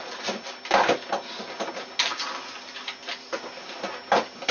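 Irregular clattering taps and knocks on a computer keyboard and desk, with a sharp strike about a second in and several more spread through.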